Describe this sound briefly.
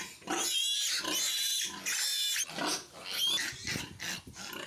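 Newborn piglet squealing in repeated long, high-pitched bouts with short breaks, while it is held and its needle teeth are clipped.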